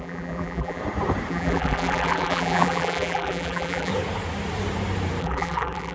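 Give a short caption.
Passenger train passing.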